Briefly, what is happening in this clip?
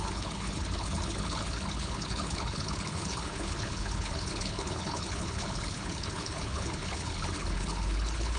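Water trickling and pouring steadily.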